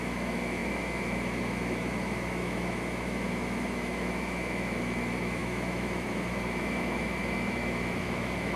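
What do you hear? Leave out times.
Steady mechanical hum with a few low tones and a thin, constant high whine.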